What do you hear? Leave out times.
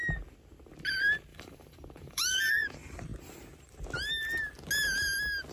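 Maine Coon kittens about two weeks old mewing: about a dozen short, high-pitched cries scattered through the stretch.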